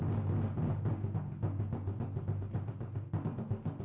Poznan, Grand Theater - kettledrums in the attic
rumble of a few kettledrums that are standing in the ballet practice room in the Grand Theater. (sony d50)
Poznań, Poland, 25 December 2015